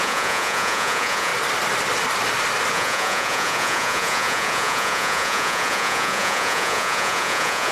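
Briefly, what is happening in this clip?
Light, steady rain falling: an even hiss, with now and then a faint tick of a single drop.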